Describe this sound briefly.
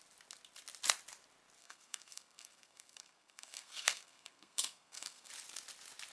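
A white plastic mail pouch being torn open and handled, crinkling and rustling, with a few sharp loud cracks.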